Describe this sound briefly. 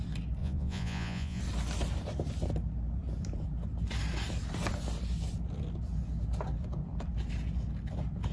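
Sheets in a pad of 12 by 12 inch patterned paper being turned and handled: soft paper rustling and sliding.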